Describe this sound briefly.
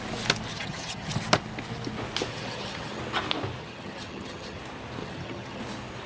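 Boiled corn cobs being scooped out of a large pot of boiling water with a wire-mesh strainer.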